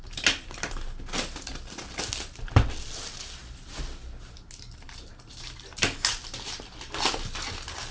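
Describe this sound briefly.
Plastic and foil wrapping on hockey card boxes and packs crinkling and tearing as they are opened by hand, in irregular crackling bursts, with a couple of dull knocks of boxes set down on the table.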